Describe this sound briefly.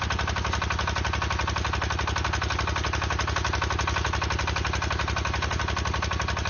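Engine of a small crawler rotary tiller running hard with a rapid, even chugging while its rotor churns and throws soil.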